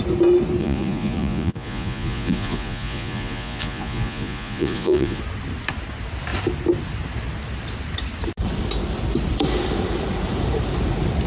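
Scattered light taps and clicks of hand food preparation: a glass and sliced potatoes handled against a large metal cooking pot, over a low steady background noise.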